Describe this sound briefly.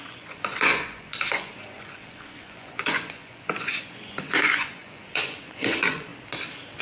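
Steel spoon clicking and scraping against a plastic bowl in short, irregular strokes while mixing curd with sliced onion and spices for onion raita.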